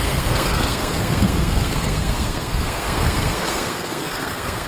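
Sea swell surging and breaking against rocks, with wind buffeting the microphone; the wash slowly dies down toward the end.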